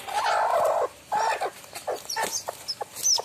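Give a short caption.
Broody hen clucking on her nest in short bursts.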